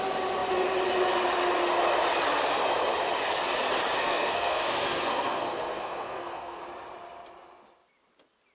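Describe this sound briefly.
Two BB 67400 diesel locomotives with Pielstick engines, hauling Corail coaches, approaching and passing close at speed.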